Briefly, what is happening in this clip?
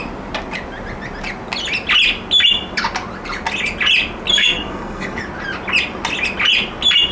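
Budgerigar chirping and squawking in short, irregular calls, with a few sharper, louder squawks scattered among them.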